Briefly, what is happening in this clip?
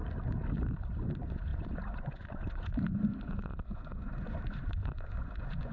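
Motorboat under way: its engine runs steadily under heavy wind buffeting on the microphone and water rushing along the hull.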